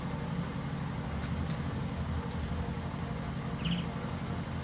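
Steady low background rumble with a few faint clicks, and one short high chirp about four seconds in.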